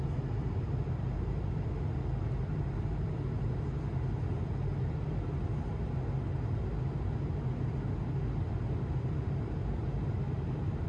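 Steady, deep drone inside the passenger cabin of an Airbus A220-300 in cruise flight: airflow and its Pratt & Whitney PW1500G geared turbofan engines, heaviest in the low end.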